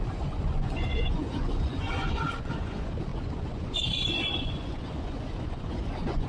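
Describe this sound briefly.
Busy city road traffic heard while riding along, with a steady low rumble of engines and wind. Several short vehicle horn honks cut through.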